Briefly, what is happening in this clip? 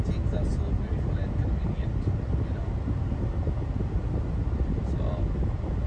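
Steady road and wind noise of a car cruising at highway speed: an even low rumble that holds level throughout.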